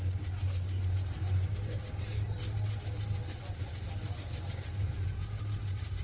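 Pot of water at a rolling boil on the stove: a steady low rumble with a dense crackle of bubbling.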